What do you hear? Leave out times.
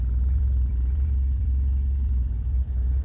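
Rover 2000 TC's twin-carburettor four-cylinder engine idling steadily, a low even hum, shortly after a cold start.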